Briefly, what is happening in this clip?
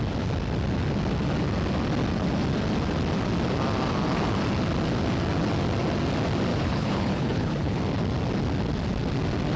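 Suzuki GSX-S1000's inline-four engine running under way at road speed, mixed with heavy wind rush on the microphone.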